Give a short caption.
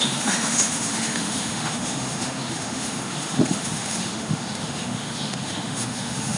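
Two dogs' paws scampering and scuffling on frozen, snow-dusted ground as they chase and wrestle, a patter of quick footfalls with scattered sharp clicks, over a steady low hum.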